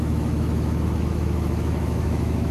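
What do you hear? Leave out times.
Automatic car wash machinery running with a steady low hum under a loud hiss.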